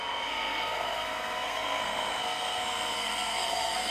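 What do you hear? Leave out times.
Spindle gouge cutting a spinning wooden spindle on a wood lathe, rounding it over.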